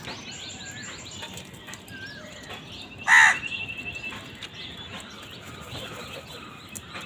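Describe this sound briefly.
House crows calling.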